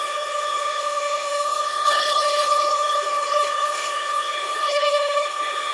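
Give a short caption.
Ventrac 4500Z compact tractor running with its front rake attachment, a steady high-pitched machine whine that dips briefly a few times as it works the gravel.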